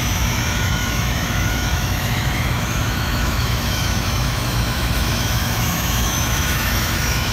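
Electric motor and propeller of a small foam RC plane whining faintly in flight, the pitch dipping and rising a couple of times as it passes and turns.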